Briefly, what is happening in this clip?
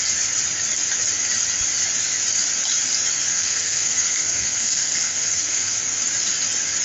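Steady rain falling on a wet street: a faint, even hiss.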